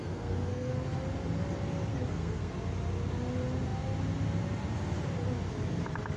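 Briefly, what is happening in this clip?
Inside a moving LiAZ-5292 city bus: steady engine and road rumble, with a drivetrain tone that glides up and down in pitch as the bus changes speed.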